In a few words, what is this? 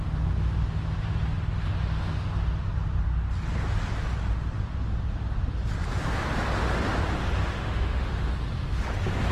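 ocean waves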